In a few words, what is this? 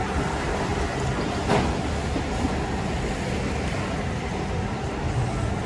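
machinery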